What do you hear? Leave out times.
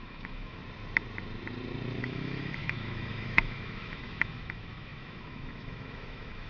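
Muffled, steady road and traffic noise heard from a moving vehicle.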